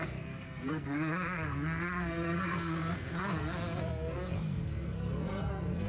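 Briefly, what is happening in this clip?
Dirt bike engine revving up and down over and over as it is ridden round a motocross track.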